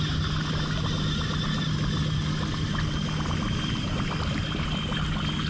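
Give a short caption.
A small electric motor on a bass boat humming steadily, with a faint high whine, over light trickling water.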